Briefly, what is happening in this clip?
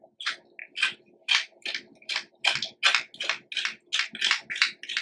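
Wooden spoon pressing and scraping blended papaya puree through a fine metal mesh strainer.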